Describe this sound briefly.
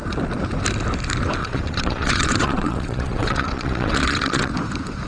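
Wind buffeting the microphone on a fast mountain-bike descent, with knobbly tyres on a stony dirt track and frequent small clicks and rattles from the bike.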